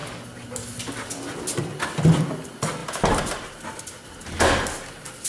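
A dog moving about on a garage floor, making a few short low whines or grunts, with scattered knocks and clicks of movement.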